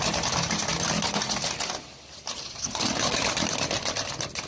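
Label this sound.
chimney brush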